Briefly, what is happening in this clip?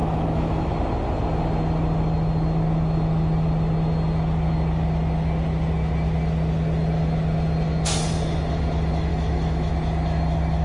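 Class S14A diesel multiple unit power car idling at a standstill: a steady diesel drone with a strong hum.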